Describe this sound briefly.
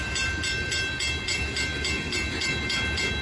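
Freight train tank cars rolling past close by.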